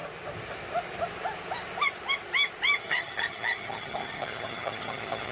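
German shepherd puppy whining and yelping in a quick run of short cries, about three a second, each rising and falling in pitch, loudest about two seconds in.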